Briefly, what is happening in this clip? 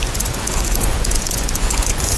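Typing on a computer keyboard: a steady run of quick, faint key clicks.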